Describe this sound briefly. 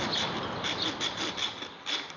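Food sizzling in a hot steel sadj pan over a wood fire: a steady hiss with faint ticks.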